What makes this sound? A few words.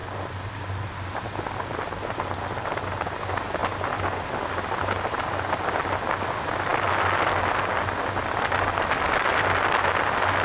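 car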